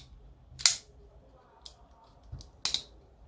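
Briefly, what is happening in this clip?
HK AXIS folding knife being opened and closed by hand.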